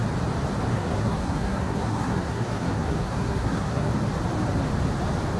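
Fast mountain stream rushing over rocks and small cascades: a steady, even rush of whitewater with no pause or change.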